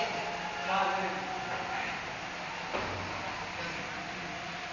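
Indistinct men's voices in the hall, with one sharp click about two and a half seconds in, typical of a snooker ball knocking against another ball or the cushion.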